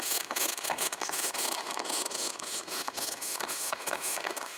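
Scattered sharp clicks and scraping as screws are driven around the flange of a plastic motorhome roof vent with a Ryobi 18V cordless drill-driver. The loudest click comes about a second in.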